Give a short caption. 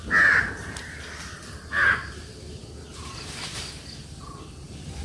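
Two short, harsh animal calls.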